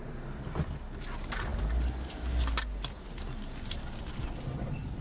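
Low rumble of a 1998 Toyota RAV4 driving, heard from inside the cabin, with scattered knocks and clicks.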